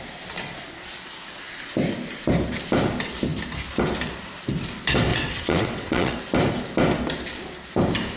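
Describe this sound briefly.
Wooden cooking stick (mwiko) beating and turning stiff ugali in a stainless steel saucepan.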